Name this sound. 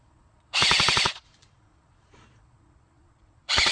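airsoft gun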